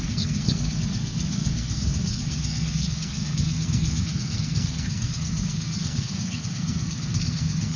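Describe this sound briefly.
Steady low outdoor rumble with a few faint, short bird chirps.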